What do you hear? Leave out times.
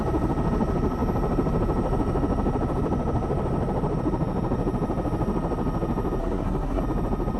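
Steady in-flight noise of a light aircraft heard from inside the cockpit.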